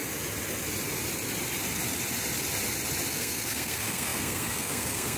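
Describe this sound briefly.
Water pouring over a stone ledge in a garden waterfall and splashing into a pond below, a steady rushing.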